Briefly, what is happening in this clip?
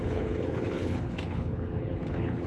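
An engine running steadily at a constant speed.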